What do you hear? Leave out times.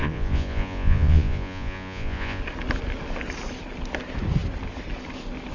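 Mountain bike rolling along a dirt trail, with tyre rumble, sharp rattles and clicks from the bike over bumps, and wind buffeting the GoPro's microphone.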